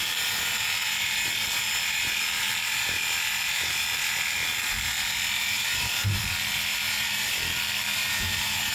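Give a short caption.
Cordless electric dog clippers running with a steady buzz, cutting through an Airedale terrier's wiry coat. A few light knocks are heard along the way.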